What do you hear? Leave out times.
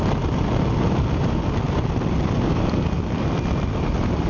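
Yamaha MT-09 motorcycle's three-cylinder engine running at a steady cruise, mixed with heavy wind rush over the microphone.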